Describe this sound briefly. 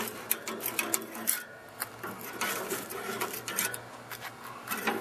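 Metal poker knocking and scraping among charcoal briquettes under a grill grate: a run of irregular clinks and clicks.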